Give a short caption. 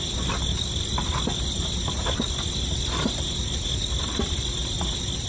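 Steady high-pitched chorus of crickets, with scattered small clicks and knocks.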